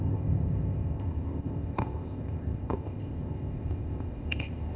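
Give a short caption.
Tennis balls struck by rackets and bouncing on a hard court during a rally.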